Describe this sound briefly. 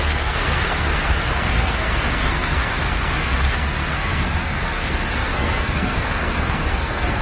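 Steady splashing of fountain water pouring from spouts and jets into stone basins and channels, an even hiss with a low rumble beneath.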